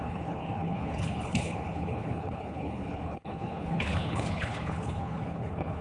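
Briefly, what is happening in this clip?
Water trickling and dripping inside an open toilet cistern, a steady wet hiss.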